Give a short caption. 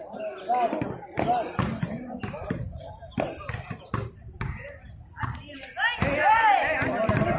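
Shouting voices of kabaddi players and onlookers during a raid, with scattered sharp claps, slaps and stamps.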